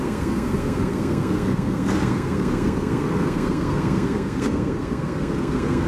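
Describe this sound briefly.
New York City Subway train pulling out along the platform.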